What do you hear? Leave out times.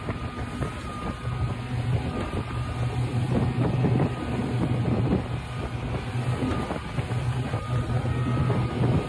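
Speedboat running at speed: a steady low engine drone with a faint whine above it, under rushing wind on the microphone and the hiss of the wake and spray.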